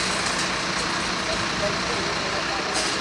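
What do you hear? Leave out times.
Parked fire engine running at a fire scene, a steady low drone with held tones from its diesel engine and pump.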